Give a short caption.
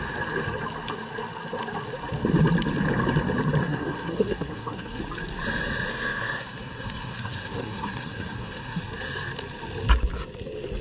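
Underwater sound through a diver's camera: muffled water noise with scuba breathing.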